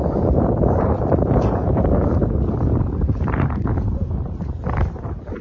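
Wind buffeting the microphone: a loud, steady low rumble with no clear pitch.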